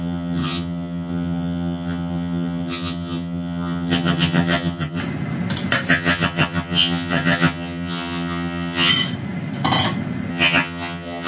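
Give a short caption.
Pestle pounding garlic cloves in a mortar: a few single knocks.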